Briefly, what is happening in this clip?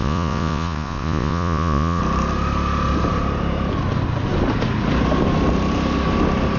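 Honda Navi scooter's small single-cylinder engine running under way.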